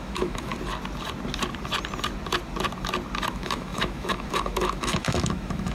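Small, irregular clicks and ticks of a T15 Torx screwdriver turning screws out of the metal belt clip on a Sennheiser wireless bodypack, with a couple of louder clicks about five seconds in.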